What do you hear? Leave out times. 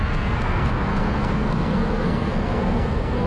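Road traffic passing close by: car and vehicle engines with tyre noise over a steady low rumble.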